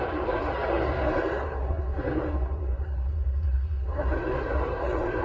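Train horn blowing in long, steady blasts, a chord of several tones held with short breaks, over the low rumble of the passing train.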